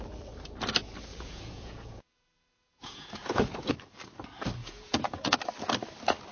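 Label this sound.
chain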